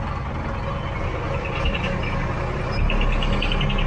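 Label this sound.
backhoe loader engine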